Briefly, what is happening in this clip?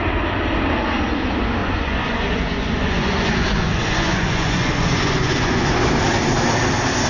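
Boeing 737-800 airliner on landing approach, gear down, passing low overhead.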